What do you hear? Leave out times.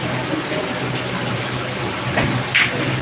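Low crowd murmur in a pool hall.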